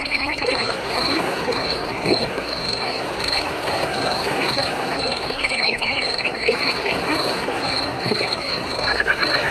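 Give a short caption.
Night-time cricket chorus: a steady high chirping that pulses evenly.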